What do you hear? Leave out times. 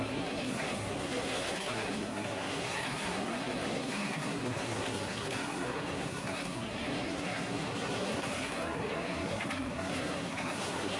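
Double-stack intermodal well cars of a freight train rolling past at speed: a loud, steady rumble of steel wheels on rail with clickety-clack.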